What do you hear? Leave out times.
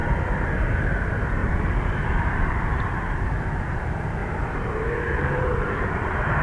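Cessna Citation twin-turbofan business jet running at low power on the runway, heard from a distance as a steady hiss and rumble.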